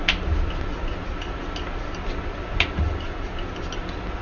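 Hands pressing and patting a ball of dough flat on a wooden board: soft low thumps and scattered light ticks, with two sharper clicks, one just after the start and one nearly three seconds in.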